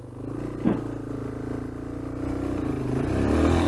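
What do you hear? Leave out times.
Dual-sport motorcycle engine idling steadily.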